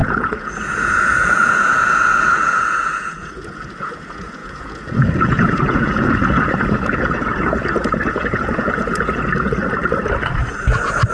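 Scuba diver breathing through a regulator underwater: the tail of a bubbling exhale, a hissing inhale about half a second in, a short pause, a long burble of exhaled bubbles, then another hissing inhale near the end.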